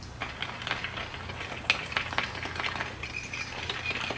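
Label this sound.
cutlery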